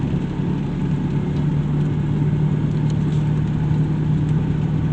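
Car engine and road noise heard from inside the cabin while driving at a steady speed: an even low hum with a constant low drone.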